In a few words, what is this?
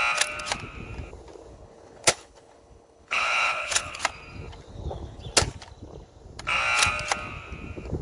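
toy dart blaster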